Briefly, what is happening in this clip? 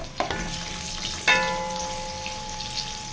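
Sliced onions sizzling in hot oil in a pan, stirred with a wooden spatula.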